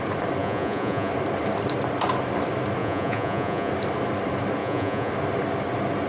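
Electric stand mixer running steadily, its whisk beating egg whites into a meringue, with a single sharp clink about two and a half seconds in.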